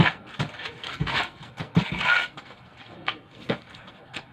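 Irregular knocks and scrapes of hand tools on tile and cement, several a second and unevenly spaced.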